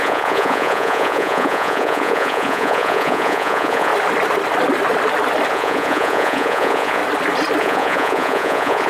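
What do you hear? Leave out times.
Small creek's water running steadily, close to the microphone.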